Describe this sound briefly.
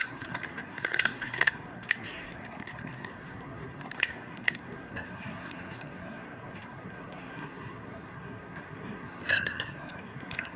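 Crisp panipuri shells crunching and being chewed.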